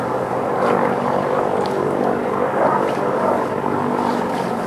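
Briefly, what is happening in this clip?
An engine running steadily, its hum holding an even pitch.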